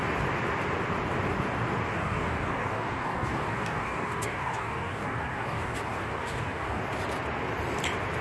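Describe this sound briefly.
Steady outdoor background noise with a few faint clicks and rubs from gloved hands handling the rubber boots of a float switch plug connector.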